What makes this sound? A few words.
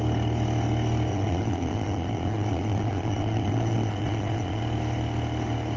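power drill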